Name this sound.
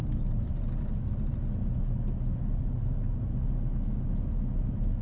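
truck engine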